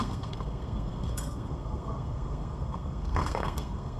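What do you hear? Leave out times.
Airsoft skirmish: scattered sharp clicks and snaps, some in quick runs of several, over a steady low background noise.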